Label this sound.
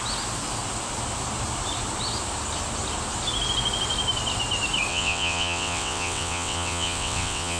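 chirping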